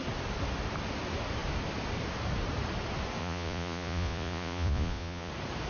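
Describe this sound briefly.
Waterfall: water rushing steadily, a loud, even noise.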